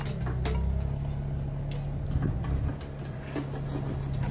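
An engine running steadily at low revs, with scattered knocks and scrapes over it.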